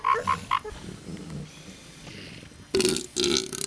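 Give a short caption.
Northern elephant seals calling: several short croaking bursts of rapid pulses.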